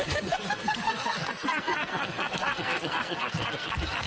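Studio audience laughing and clapping at a punchline, a dense mix of many voices laughing over sharp hand claps.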